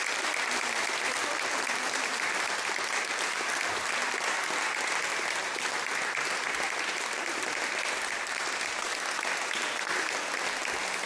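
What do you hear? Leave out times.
Audience applauding steadily: many hands clapping in a dense patter, with single sharper claps standing out.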